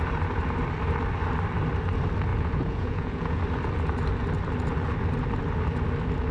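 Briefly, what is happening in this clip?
Steady riding noise from a bicycle on the move: wind on the microphone and tyre rumble, heaviest in the low end and unbroken throughout.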